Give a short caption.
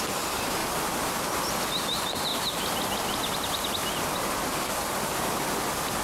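Lakeside outdoor ambience.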